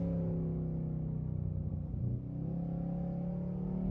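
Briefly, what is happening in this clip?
Dodge Charger Scat Pack's 392 (6.4 L) HEMI V8 engine and exhaust heard from inside the cabin while driving.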